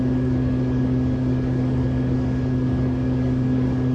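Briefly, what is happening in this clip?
Beechcraft King Air's twin PT6A turboprop engines and propellers running at a steady cruise-descent power, heard inside the cockpit as an unbroken low drone with a thin high whine above it.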